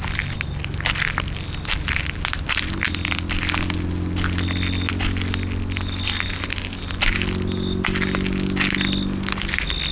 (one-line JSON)
{"title": "path of seasons, round path, piramida - crickets, nightbird, walk", "date": "2013-08-08 23:35:00", "latitude": "46.57", "longitude": "15.65", "timezone": "Europe/Ljubljana"}